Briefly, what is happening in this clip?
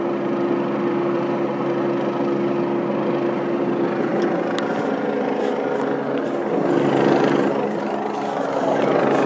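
Helicopter hovering low overhead: a loud, steady rotor and engine drone with a held hum.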